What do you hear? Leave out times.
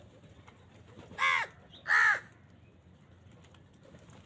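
A flock of house crows cawing.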